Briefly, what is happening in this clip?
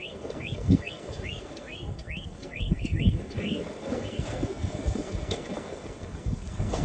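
Wind buffeting the microphone, with water sloshing around elephants bathing in a waterhole.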